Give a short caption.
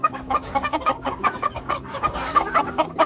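Gamefowl roosters clucking in their pens, a quick run of short calls.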